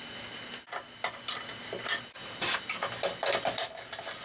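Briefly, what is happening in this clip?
Small metal parts and hardware clinking and rattling as they are handled and fastened onto a treadle scroll saw: irregular sharp clicks.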